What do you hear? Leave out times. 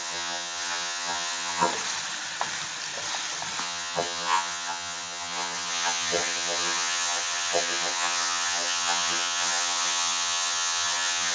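Chicken with spice masala sizzling in a nonstick pan.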